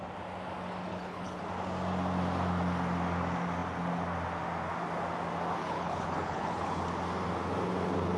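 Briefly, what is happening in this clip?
Road traffic: motor vehicles passing.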